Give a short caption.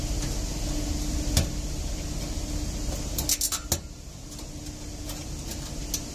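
Steady machine drone, like an engine running, with a constant low hum throughout. Scattered sharp metal clicks and light knocks come from handling the air-filter housing and its cover clamps.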